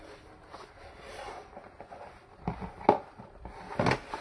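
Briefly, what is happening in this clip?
Scissors snipping and cardboard and plastic packaging rustling as a toy gun's box is cut open, in irregular bursts with sharp knocks and clicks.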